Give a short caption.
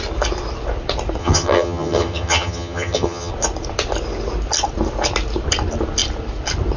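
A man chewing a mouthful of food close to the microphone: faint, irregular wet smacks and clicks of the mouth.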